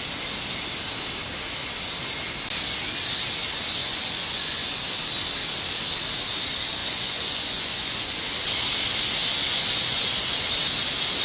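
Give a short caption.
Cicadas shrilling in a steady high chorus.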